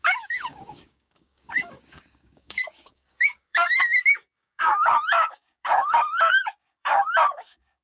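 Dog yipping and whining, eager to go hunting as the gun is brought out. Short separate yelps at first, then from about three seconds in longer wavering whines one after another.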